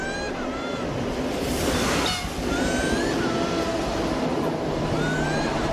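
Children crying in repeated high wailing cries, each one rising and then falling, about every two and a half seconds, over a steady rushing noise.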